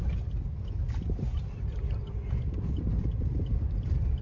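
Car cabin noise while driving slowly over a rough, unpaved forest track: a steady low rumble of engine and tyres, with faint scattered rattles and ticks.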